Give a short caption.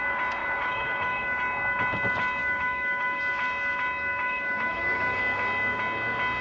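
Level-crossing warning bell ringing steadily.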